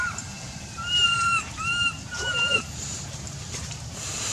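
Infant macaque giving four short, arched cooing cries in quick succession in the first three seconds, over a steady low rumble.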